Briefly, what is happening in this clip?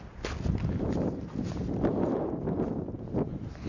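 Wind buffeting the microphone in gusts.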